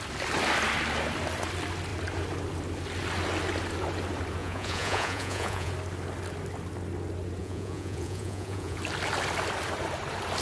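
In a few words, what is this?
ocean waves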